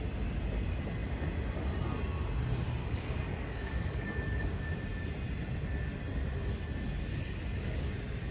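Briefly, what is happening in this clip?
Freight cars of a passing train rolling by.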